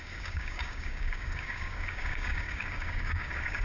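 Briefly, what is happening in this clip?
Mountain bike riding down a rough dirt trail: wind buffeting the bike-mounted camera's microphone, with a deep rumble and rattles and knocks from the bike. It grows louder as the ride goes on.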